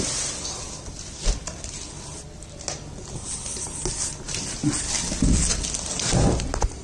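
Handling noises from a plastic-wrapped parcel being moved about: scattered light knocks and rustles, with two louder thumps past the middle as it is set down.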